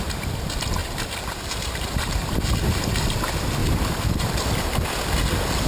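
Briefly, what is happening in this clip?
Wind buffeting the microphone over the wash of small surf waves breaking and running up the beach.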